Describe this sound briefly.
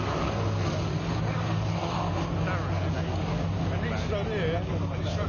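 Several banger racing cars' engines running and revving on the track.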